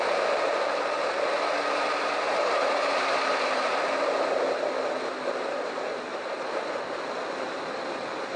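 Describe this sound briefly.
Sport motorcycle engine on a racetrack with strong wind rush over the microphone.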